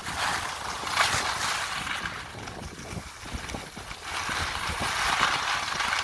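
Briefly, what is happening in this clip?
Wind buffeting the microphone of a camera moving downhill on skis, over the hiss and scrape of skis sliding and turning on spring snow, which swells several times with the turns.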